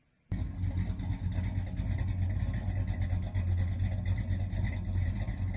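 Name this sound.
car engine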